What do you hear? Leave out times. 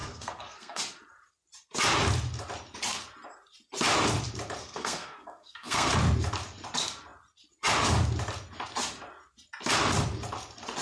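Fist striking a wall-mounted wooden makiwara board with lead-hand jabs (kizami zuki).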